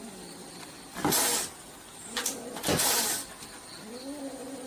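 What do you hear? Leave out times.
Kitten hissing and spitting at a dog in about six sharp, loud bursts.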